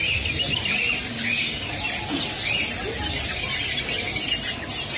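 Caged red-vented bulbuls calling: short, repeated chirping notes, one after another, over a low steady background noise.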